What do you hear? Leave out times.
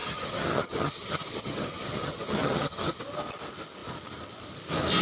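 Factory machinery running with a steady hum and a thin high tone, with scattered sharp metal knocks.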